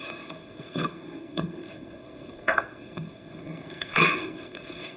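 Kitchen knife slicing pitted green olives in half on a wooden cutting board: a few scattered sharp taps as the blade goes through and meets the board, the loudest about four seconds in.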